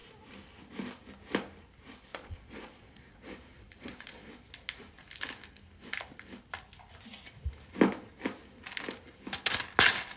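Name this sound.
baking soda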